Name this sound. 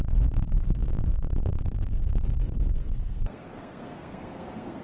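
wind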